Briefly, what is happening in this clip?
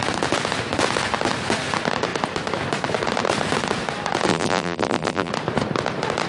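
Fireworks display: a dense, irregular string of bangs and crackles from bursting aerial shells.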